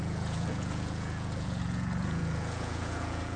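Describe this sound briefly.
ATV engine running at steady revs while the quad pushes through water, with splashing and sloshing over the motor's drone.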